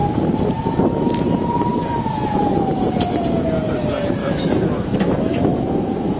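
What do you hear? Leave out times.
An emergency vehicle siren in a slow wail: one long rise and fall in pitch.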